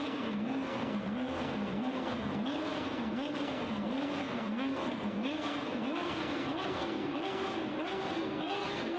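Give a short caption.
A supercar engine revved over and over in quick blips.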